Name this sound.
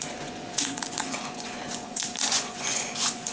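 hand tools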